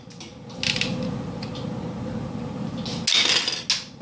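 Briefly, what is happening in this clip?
Home-built rubber-band Lego Technic revolver being fired: two sharp plastic snaps of the hammer striking the Technic axle out of the barrel.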